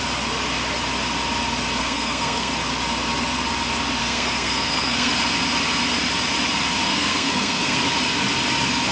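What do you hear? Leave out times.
Large band sawmill running steadily, its band blade sawing boards from a log, with a constant loud machine noise and a steady high whine.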